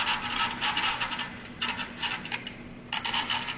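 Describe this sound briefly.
Electroacoustic texture of clicks and rubbing, scraping sounds.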